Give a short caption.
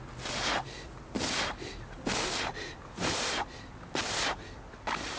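Wim Hof method power breathing: a person taking rapid, deep breaths in and out in a quick, even rhythm, part of a round of 50 breaths before a breath hold.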